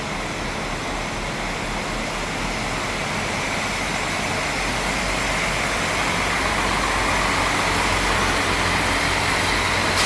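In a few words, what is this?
diesel railcar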